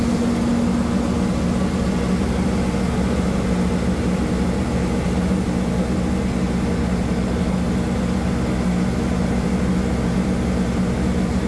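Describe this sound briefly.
A ship's engine runs with a loud, steady drone.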